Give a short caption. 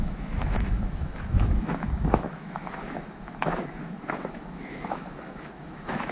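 Footsteps crunching on a dirt track strewn with leaf litter and stones, coming as irregular short steps.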